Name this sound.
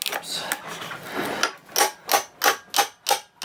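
pry blade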